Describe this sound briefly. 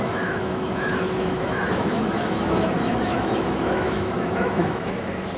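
Crows cawing several times over a busy outdoor background.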